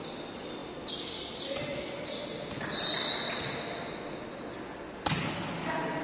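Volleyball being struck during rally play, echoing in a hall: a few lighter sharp hits, then the loudest, a sharp smack about five seconds in, over players' and spectators' voices.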